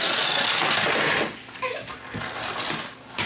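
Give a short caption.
Battery-operated bump-and-go toy ambulance running across a wooden floor.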